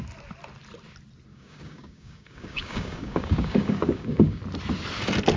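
A plastic tackle box and soft-plastic bait packets being rummaged through: a rapid run of clicks, rattles and rustles that starts about two and a half seconds in and is the loudest sound. Before that there are only a few faint knocks.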